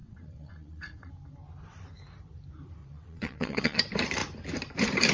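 Toy train track pieces clattering and clicking together as they are handled, in two bursts of rapid rattling, the first starting about three seconds in and the second, louder, near the end.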